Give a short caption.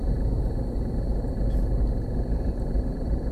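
Steady low rumble of an idling car, heard from inside the cabin.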